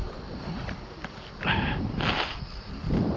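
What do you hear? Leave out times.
Wind on the microphone over the steady rumble of a bicycle's tyres rolling on a paved trail, with a few short clicks and knocks along the way.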